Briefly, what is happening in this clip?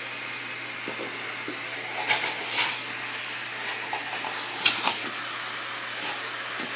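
Vacuum cleaner running with a steady hiss and low hum, air rushing through its hose, while a dog bites and paws at the hose and nozzle, making scattered sharp knocks and clatters.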